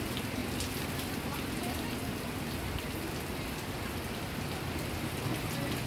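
Heavy rain pouring down steadily, a dense, even patter with a few individual drops ticking through.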